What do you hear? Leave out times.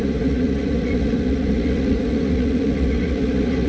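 RoGator self-propelled crop sprayer's diesel engine running steadily at working speed.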